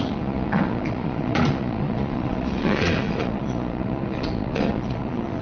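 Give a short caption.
Scattered clicks and light knocks of a printed circuit board and its wiring being handled and turned over on a wooden desk.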